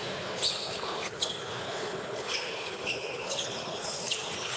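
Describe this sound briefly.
Irregular sharp clicks of table tennis balls bouncing and being struck in a large gym hall, over a steady background murmur of voices, with a few short high squeaks.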